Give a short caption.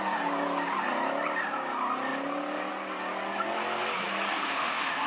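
Engine-swapped first-generation Ford Focus driven hard through tight turns, its engine revving up and falling back again and again while the tyres skid and squeal.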